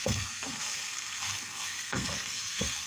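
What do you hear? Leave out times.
Pork belly strips, carrot and spring onions sizzling in a hot wok as they are stir-fried, with a steady hiss and several short knocks and scrapes of a wooden spatula against the pan.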